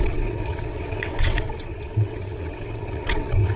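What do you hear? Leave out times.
Bicycle ridden along a dirt forest trail: a steady low rumble of tyres on the ground, with frequent sharp rattles and knocks as the bike jolts over bumps.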